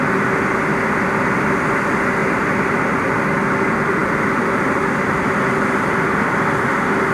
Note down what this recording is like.
Long trains carry the brown coal along special tracks to the power stations where it is burnt. This one is waiting for the signal.